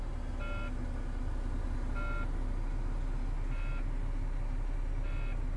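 Diesel truck engine idling steadily just after start-up, with a cab warning beep sounding four times, about every second and a half. The beep is the low air pressure alarm, going while the air brake system builds pressure.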